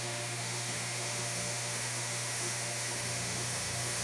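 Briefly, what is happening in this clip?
Pressure washer running steadily while spraying: a constant motor-and-pump hum under the hiss of the high-pressure water jet from a short adjustable nozzle.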